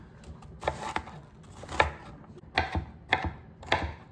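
Kitchen knife chopping a white onion on a wooden cutting board: about seven sharp knocks of the blade striking the board, unevenly spaced about half a second apart.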